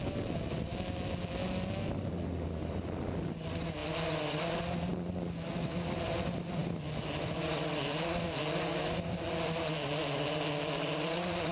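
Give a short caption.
Blade 350 QX quadcopter's brushless motors and propellers whining steadily, heard from the craft's onboard camera, the pitch rising and falling as the throttle changes.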